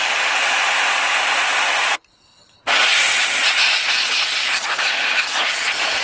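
Compressed-air blow gun hissing in two blasts, cut off for under a second about two seconds in, blowing debris away from the coil packs and spark plug wells.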